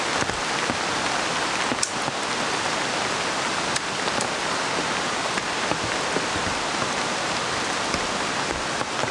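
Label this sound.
waterfall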